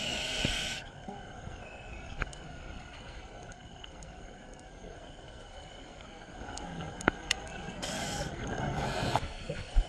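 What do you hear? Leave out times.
Scuba diver breathing on a regulator underwater.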